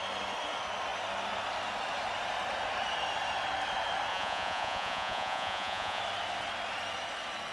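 A large arena crowd cheering and applauding steadily, with whistles rising and falling above the roar. A few faint low held notes sit underneath.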